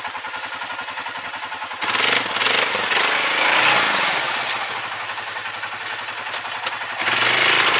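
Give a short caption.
Quad bike (ATV) engine working under load as it drives through a shallow creek, the revs rising and falling with several louder surges, over the noise of churned water.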